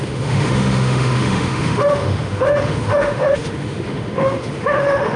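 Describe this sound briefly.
A dog yapping.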